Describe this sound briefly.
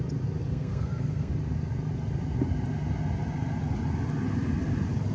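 Steady low rumble of a motor vehicle engine running, with faint short chirps now and then.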